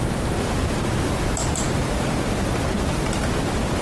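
Two quick computer mouse clicks in a row, a double-click, about one and a half seconds in, then one fainter click later, over a steady background hiss.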